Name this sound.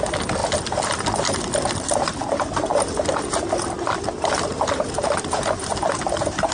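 horse hooves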